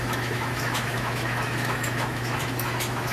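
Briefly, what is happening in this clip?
Line-shaft drive running: jack shaft pulleys turning with loosely tensioned flat belts, a steady low hum with faint, irregular light ticking.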